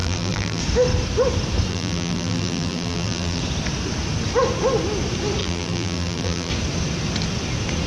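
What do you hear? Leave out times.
Animal calls.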